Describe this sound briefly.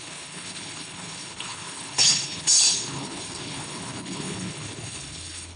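Sliced okra frying in oil in a shallow metal pan.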